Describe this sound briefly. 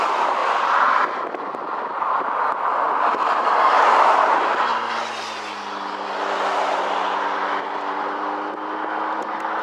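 Distant diesel freight locomotive, a Class 66, working across a viaduct.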